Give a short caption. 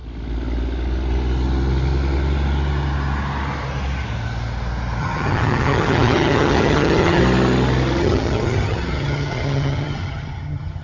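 A semi truck's diesel engine running under load as the truck passes.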